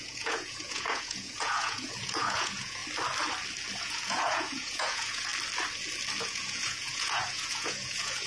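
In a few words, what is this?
spatula stirring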